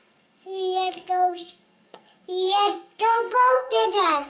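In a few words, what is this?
child voice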